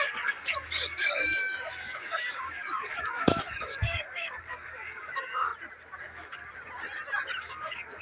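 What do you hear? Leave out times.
A large flock of chickens clucking and calling continuously, many birds overlapping, with a few louder sharp calls standing out.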